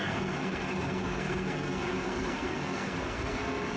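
A steady low mechanical hum with a few faint even tones in it.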